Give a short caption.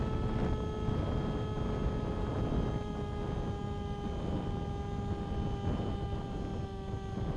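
Electric motor and propeller of a small fixed-wing RC plane whining steadily, heard through its onboard camera's microphone over rumbling wind noise.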